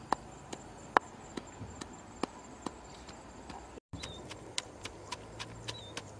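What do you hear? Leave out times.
Wooden pestle pounding chili paste in a mortar by hand.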